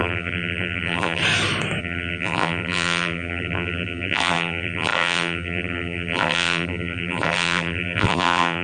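Kitchen knife slicing a tomato into wedges on a cutting board: about nine sharp, irregular taps of the blade meeting the board, a second or so apart, some followed by a short slicing sound.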